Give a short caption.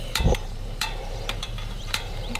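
Tent pegs being hammered in.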